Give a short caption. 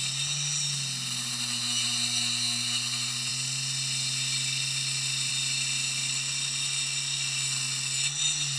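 Ryobi circular saw running continuously as it rips a 2x12 board lengthwise along the grain, a steady whine that dips briefly in pitch a few times.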